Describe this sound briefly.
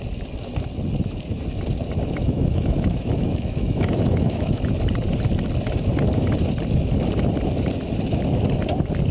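Mountain bike ridden fast down a rough dirt and gravel track: tyres crunching over stones and the bike rattling over bumps, under a heavy rumble of wind on the microphone.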